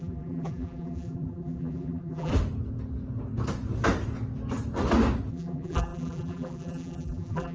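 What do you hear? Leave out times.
Refrigerator door pulled open and things moved about inside: about half a dozen separate knocks and thumps.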